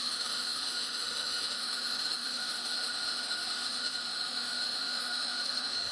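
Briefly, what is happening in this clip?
Cuisinart DCG-20 electric blade coffee grinder running steadily, its stainless steel blade grinding whole coffee beans, with a constant motor hum and a high whirring hiss.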